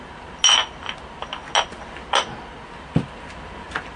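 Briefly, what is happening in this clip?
A metal spoon clinks and knocks as it is set down near a glass jar on a kitchen table.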